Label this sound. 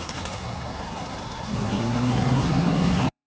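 car engine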